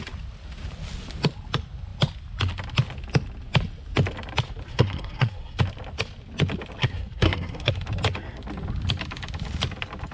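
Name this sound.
knife chopping wood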